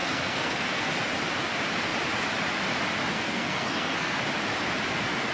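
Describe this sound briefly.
Swollen, muddy river in flood after heavy rain.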